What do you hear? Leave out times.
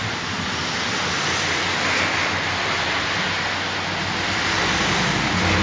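Thunderstorm: heavy rain falling steadily, with low rolls of thunder rumbling a few times.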